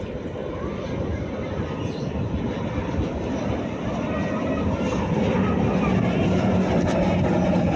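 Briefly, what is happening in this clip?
Propeller engines of Grob G 120TP turboprop trainers droning as several aircraft pass overhead in formation, the sound swelling and sliding in pitch as they go by.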